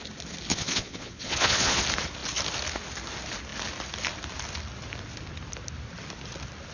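A hand rustling and scraping through dry leaf litter and loose soil while digging out a clump of plants. There is a louder scrabbling stretch about one and a half seconds in, with small crackles and snaps of twigs and leaves throughout.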